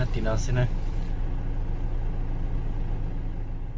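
Steady low rumble of a vehicle driving, heard from inside its cabin, easing off a little near the end.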